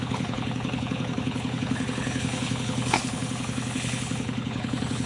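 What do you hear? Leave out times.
Stihl 070 two-stroke chainsaw idling steadily.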